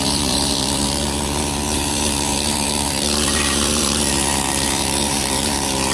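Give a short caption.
Pneumatic needle scaler running steadily against a rusty 14-bolt differential, chipping off loose rust scale.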